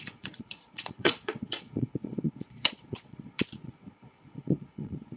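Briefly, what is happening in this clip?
Tarot deck shuffled by hand: a long, irregular string of quick card clicks and snaps.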